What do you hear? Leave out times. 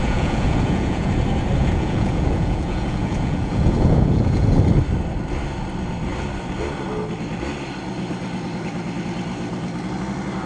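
Steady wind buffeting and rolling rumble from riding along town streets, with cobbled stretches.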